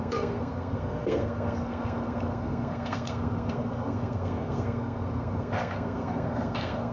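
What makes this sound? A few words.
cookware clanking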